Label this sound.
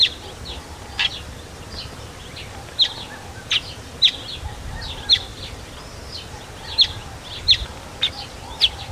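weaver bird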